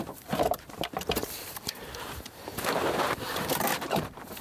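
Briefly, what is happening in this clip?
Irregular clicks, knocks and scraping of gloved hands handling a car battery's terminal cable and the fittings around it in the battery bay.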